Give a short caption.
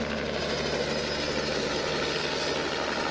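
Turbine-powered Hiller helicopter flying low with a long line slung beneath it. The rotor and engine run loud and steady, their pitch bending up and down as it passes by.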